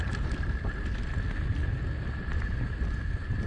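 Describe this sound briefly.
Mountain bike riding fast down a dirt forest trail: wind buffeting the microphone over a constant low rumble of tyres on dirt and dry leaves, with many short knocks and rattles as the bike goes over bumps. A thin steady high tone runs throughout.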